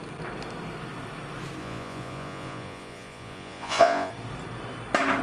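Metal cookware struck twice, about a second apart, each knock ringing briefly, over a steady hiss.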